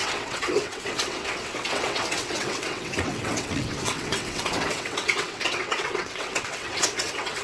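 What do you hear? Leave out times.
Piglets feeding: a steady crackle of chewing and scuffling, with short grunts now and then.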